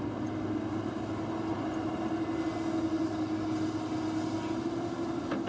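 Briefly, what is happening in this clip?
Kobelco SK235SR excavator's diesel engine running with a steady drone as the machine digs and piles snow, with a few sharp knocks scattered through.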